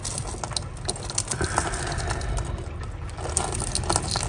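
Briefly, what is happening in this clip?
Costume jewellery being untangled and handled by hand: chains and beads clinking and jangling in short, irregular clusters of light clicks.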